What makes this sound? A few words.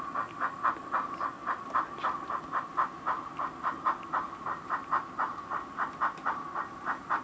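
model locomotive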